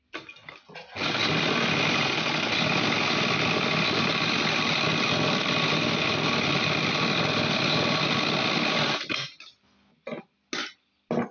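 Roxy sewing machine running steadily for about eight seconds as it stitches a folded trouser hem, then stopping abruptly. A few short clicks follow.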